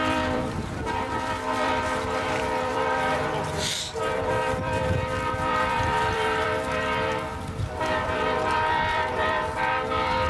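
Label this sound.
train horn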